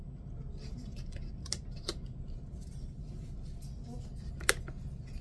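Handling sounds from a small paper advent-calendar pouch being opened by hand, with a few sharp clicks; the two loudest come near the end.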